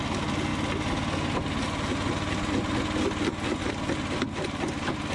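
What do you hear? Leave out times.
Homemade jaw crusher running under power, its jaws crushing a chunk of concrete with repeated cracking and crunching over a steady engine drone.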